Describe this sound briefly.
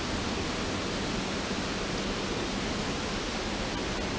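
Waterfall heard up close, from right beside its falling water: a loud, steady rush of water pouring onto rock.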